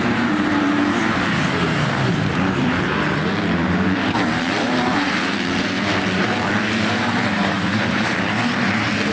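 Several motocross bikes racing, their engines revving up and down, overlapping with one another.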